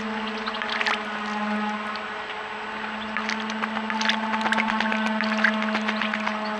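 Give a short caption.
Common blackbird bathing in a bird bath.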